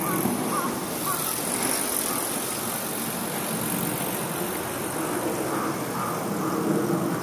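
Outdoor street ambience: a steady low hum with faint, evenly spaced high pings, about two a second.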